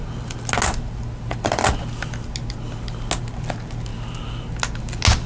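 Scattered sharp clicks and taps of fingers and a blade on a shrink-wrapped cardboard card box as the tough plastic wrap is being broken open, about six clicks with the loudest near the end, over a low steady hum.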